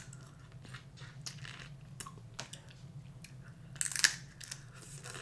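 Dungeness crab shell cracking and crunching as it is picked apart by hand and bitten, with chewing. The sharpest crunching comes about three and a half seconds in, with scattered small cracks and clicks around it.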